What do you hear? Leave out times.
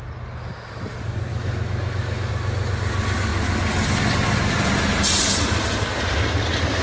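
BNSF diesel freight locomotives idling with a steady low hum.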